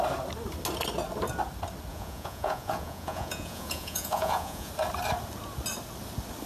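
Metal ladle stirring greens and meat in a shallow pan, knocking and scraping against it in a string of irregular clinks.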